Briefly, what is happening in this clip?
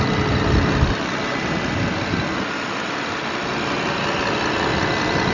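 Aston Martin Vanquish's naturally aspirated 6.0-litre V12 idling steadily, heard close up with the bonnet open.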